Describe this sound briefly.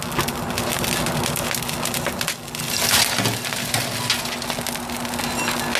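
Coal forge fire crackling and popping with many irregular sharp snaps as rain-wet coal and coke catch light, over a steady low hum of the forge's air blower.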